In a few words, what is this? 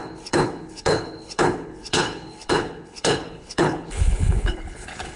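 hammer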